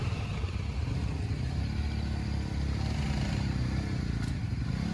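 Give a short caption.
Single-cylinder Yezdi motorcycle engine working at low speed on a rough off-road trail, its revs rising and falling with the throttle.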